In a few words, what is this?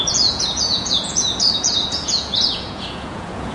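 birds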